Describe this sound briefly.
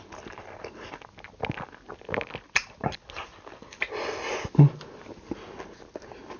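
A person biting into and chewing a gochujang bulgogi burger, with many small wet clicks and crunches.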